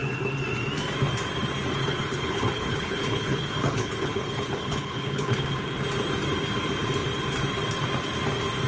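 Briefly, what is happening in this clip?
Electric stand mixer running steadily, kneading a wet bread dough in its steel bowl.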